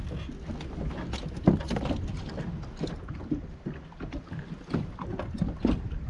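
Small waves slapping against a kayak hull on choppy water, with wind rumble on the microphone. Scattered knocks and clicks from handling gear on the deck, the sharpest about one and a half seconds in and another near the end.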